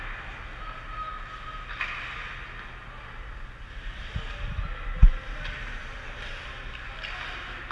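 Ice hockey game at the rink: skate blades hissing and scraping on the ice, with several sharp clacks of sticks and puck spread through. A dull thump about five seconds in is the loudest sound.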